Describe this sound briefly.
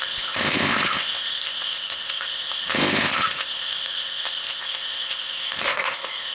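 Harbor Freight Predator post-hole auger's two-stroke engine being pull-started on its first run: several short yanks of the starter cord.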